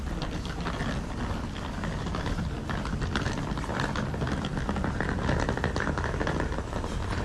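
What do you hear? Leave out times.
Steady low rumble of wind buffeting a handheld camera's microphone, mixed with the hum of city street traffic.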